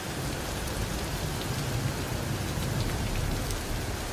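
Heavy rain pouring steadily, with a low rumble underneath. It starts and stops suddenly.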